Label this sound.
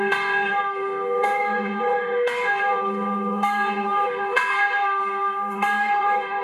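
bell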